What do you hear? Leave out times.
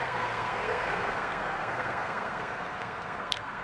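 BMW F87 M2's turbocharged straight-six breathing through an Fi valvetronic catback exhaust with quad tips, accelerating hard.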